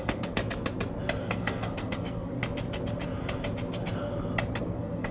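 A bristle brush loaded with acrylic paint tapping rapidly against a canvas, stippling in foliage: a steady run of short, sharp taps, about six a second.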